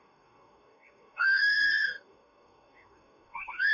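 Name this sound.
sloth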